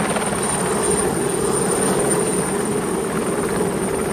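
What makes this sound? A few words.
helicopter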